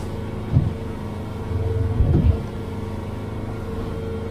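Boat engine running steadily under way, a low hum with a steady higher tone over it. Dull low thumps come about a second in and again around two seconds in.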